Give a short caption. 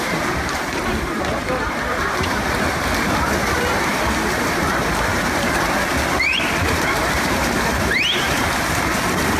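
Spectators shouting encouragement at a freestyle swim race over a steady wash of splashing water.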